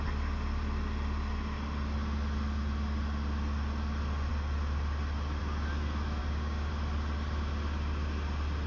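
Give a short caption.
Cessna 152's four-cylinder Lycoming engine and propeller in cruise flight, a loud, steady drone with a strong low hum.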